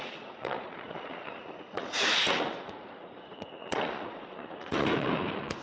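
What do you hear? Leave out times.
New Year's Eve fireworks: scattered sharp bangs of firecrackers and rockets, with several short hissing bursts.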